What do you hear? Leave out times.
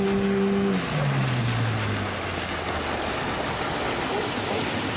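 Marlin 9.9 PRO outboard motor driving an inflatable PVC boat at speed.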